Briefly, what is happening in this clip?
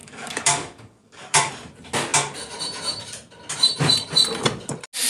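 Metal clinks and scraping from a spanner and hands working on the shafts and linkages of a cast-iron sewing machine head, in short irregular bursts.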